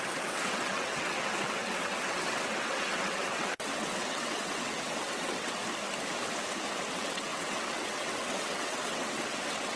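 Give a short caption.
Shallow rocky stream running over stones, a steady rushing of water with three momentary breaks.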